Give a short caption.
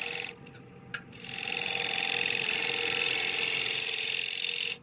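A gouge cutting the outside of a spinning California pepper wood dish on a lathe.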